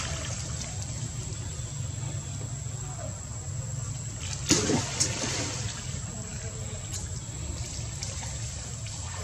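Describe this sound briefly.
Water splashing and sloshing as a monkey swims through a pool with her baby clinging on.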